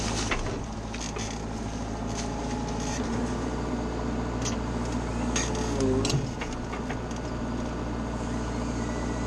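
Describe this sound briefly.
An engine running steadily under load.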